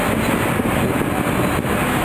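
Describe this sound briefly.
Steady running and rattling of a moving vehicle, heard from on board, with road noise throughout.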